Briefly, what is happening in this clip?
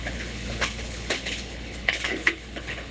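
SANY SY55 mini excavator's diesel engine running steadily under load as the machine crawls through a bamboo thicket.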